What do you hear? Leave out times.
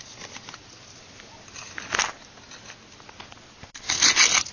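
A metal prying tool scraping and digging through wet, gritty soil around a stone.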